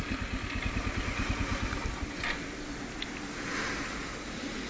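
Royal Enfield Himalayan's single-cylinder engine running at idle with an even, fast beat, growing quieter about halfway through.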